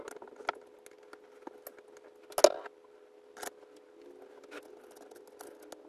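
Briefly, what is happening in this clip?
Small metal tools and parts being handled.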